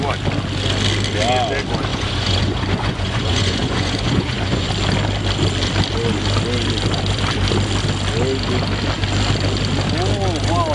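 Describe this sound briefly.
Boat motor running steadily at trolling speed, a constant low hum, with faint voices now and then.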